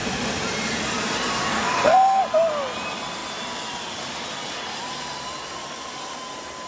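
Confetti cannons firing with a sudden rushing hiss that slowly fades, over a cheering crowd. About one and a half seconds in, someone lets out a loud two-part whoop.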